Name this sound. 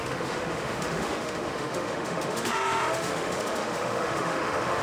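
bus horn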